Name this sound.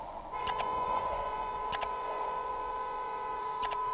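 car horn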